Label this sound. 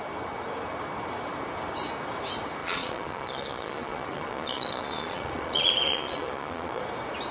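songbird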